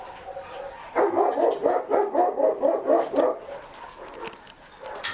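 Shih Tzu puppies yapping and whining, a rapid run of high-pitched yaps for about two seconds starting about half a second in, with a few more calls near the end, as they wait to be fed.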